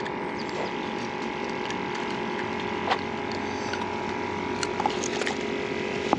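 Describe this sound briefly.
A steady hum made of several held pitches, with scattered light clicks and taps as a snapper is handled and unhooked with a plastic hook-removal tool.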